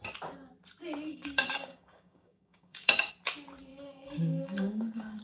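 Steel knife and fork clinking and scraping on a ceramic plate as food is cut, with a sharp clink about three seconds in. A short hummed vocal sound comes near the end.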